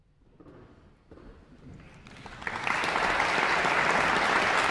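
Concert audience applauding: about a second of near silence, then a few scattered claps that swell into full, steady applause about three seconds in.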